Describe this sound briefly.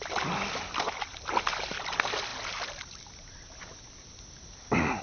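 A hooked channel catfish thrashing at the water surface beside a kayak.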